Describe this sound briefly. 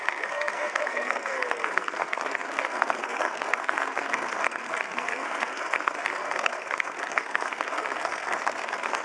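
Audience applauding steadily throughout.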